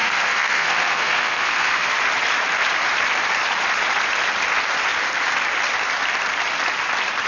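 Theatre audience applauding steadily, the clapping easing slightly near the end.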